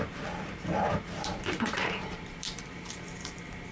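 Plastic scraper rubbing over clear transfer tape on a wooden ornament, a few soft scrubbing strokes burnishing the vinyl down, followed by several sharp clicks and taps near the middle as the tool is handled.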